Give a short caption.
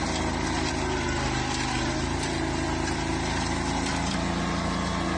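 AS-Motor AS 830 Enduro 14 hp ride-on brush mower's engine running steadily while the machine mulches into dense shrubs.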